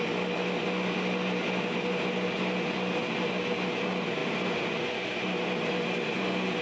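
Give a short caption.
Countertop blender running steadily, blending a pumpkin protein smoothie, with a steady motor whine.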